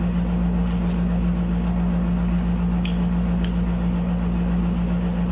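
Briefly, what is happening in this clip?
Steady low machine hum at a constant pitch, with a few faint soft clicks of chewing scattered through it.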